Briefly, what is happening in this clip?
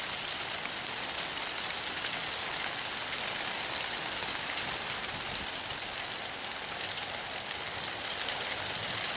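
A large flock of racing pigeons bursting out of a transport truck's crates.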